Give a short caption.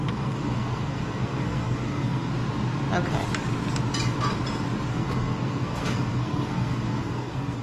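A spatula scraping and tapping against a stainless steel mixing bowl as cream-cheese frosting is worked out of it, in light scattered clicks, over a steady low background hum.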